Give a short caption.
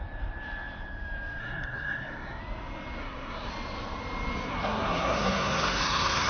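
Small turbine engine of an RC model jet in flight: a steady high whine with a jet rush.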